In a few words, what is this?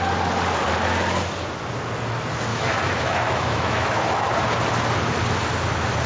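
car engine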